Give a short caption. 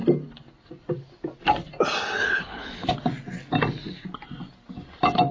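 Scattered metal clinks and knocks of a magneto flywheel being turned by hand and worked onto a Polaris triple snowmobile engine's crankshaft, feeling for the key to line up with its keyway.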